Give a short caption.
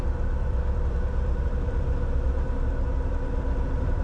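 Semi-truck's diesel engine and road noise heard from inside the cab: a steady low rumble with a constant hum.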